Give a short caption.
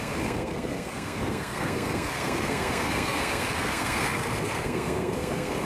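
Surf breaking and washing through shallow water, a steady loud rush, with wind noise on the microphone.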